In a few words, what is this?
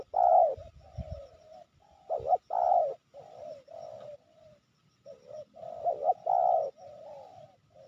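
dove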